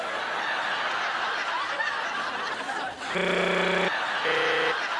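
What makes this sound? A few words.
audience laughter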